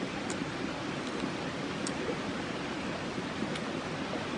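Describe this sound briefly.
Shallow rocky stream flowing with a steady rush of water, with faint small clicks scattered over it.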